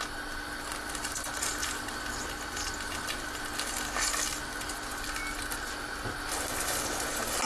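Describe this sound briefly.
Vinegar, water and sunflower-oil brine with long green peppers heating in a stainless steel pot, sizzling and bubbling, stirred with a silicone spatula.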